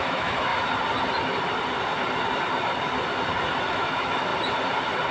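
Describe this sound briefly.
A freight train of tank wagons rolling past: a steady rumble of steel wheels on rails.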